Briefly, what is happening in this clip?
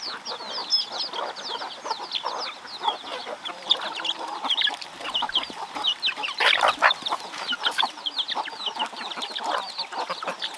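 A flock of free-range chickens clucking and calling as they crowd round to be fed corn, with a dense stream of quick, high peeps throughout and a few louder squawks.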